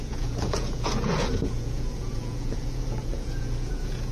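A few knocks and scrapes in the first second and a half as a rice cooker is handled inside its cardboard shipping box, over a steady low hum.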